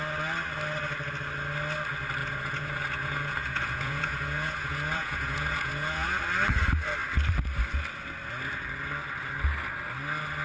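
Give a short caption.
Ski-Doo MXZ 670 snowmobile's two-stroke Rave engine running through an aftermarket Walker exhaust can as the sled is ridden, its revs rising and falling all the way through.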